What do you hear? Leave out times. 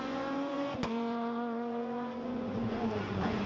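Renault Clio RS rally cars' four-cylinder engines revving hard, the pitch climbing under acceleration and falling sharply on lifts and downshifts, several times over as cars pass one after another, with some tyre squeal in the corners.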